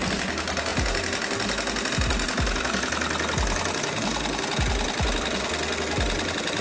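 Home-built tin-can Stirling engine running, its wire crank and linkage making a fast, even clatter, with a low knock about twice a second.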